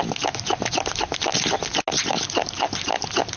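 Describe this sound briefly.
A hyrax chewing right up at the microphone: a rapid, even run of crunching jaw clicks.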